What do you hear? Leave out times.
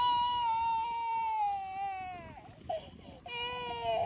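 A toddler crying: two long drawn-out wails, each sagging in pitch as it ends, with a short sob between them.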